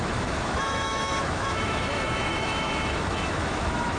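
Vehicle horn sounding twice, a short toot about a second in and then a longer, higher-pitched blast lasting about a second and a half, over a steady rushing background.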